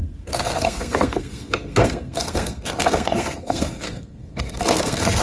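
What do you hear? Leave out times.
Tissue paper and paper rustling and crinkling as a packed box of skincare products is unwrapped by hand, in uneven rustles that come and go.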